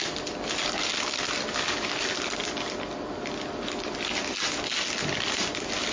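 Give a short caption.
A silver plastic courier pouch crinkling and rustling as it is cut and pulled open by hand, with sharper crackles now and then.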